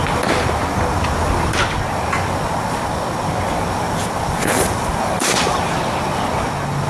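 Sharp leather pops of baseball pitches smacking into a catcher's mitt: two pairs of cracks, one pair early and another about four seconds in.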